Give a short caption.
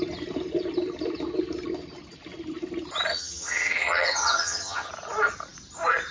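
Frogs croaking: a steady, rippling low chorus.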